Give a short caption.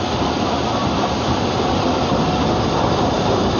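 BR Standard Class 5 4-6-0 steam locomotive running into a station with its carriages: a steady hiss that grows slowly louder as it approaches.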